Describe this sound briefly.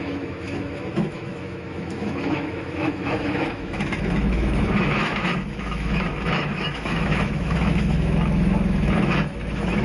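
Hydraulic rock breaker on an excavator's arm hammering rock in rapid blows, over the excavator's diesel engine.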